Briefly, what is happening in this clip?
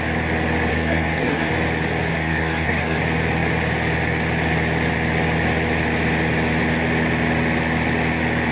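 Small propeller plane's engine and propeller droning steadily, heard from inside the cabin in cruise.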